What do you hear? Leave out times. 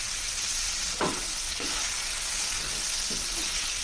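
Marinated chicken frying with onion and tomato in hot oil in a nonstick pan, a steady sizzle.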